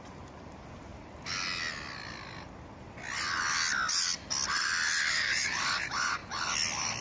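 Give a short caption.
Black-headed gulls giving harsh, screechy calls over a steady background rush.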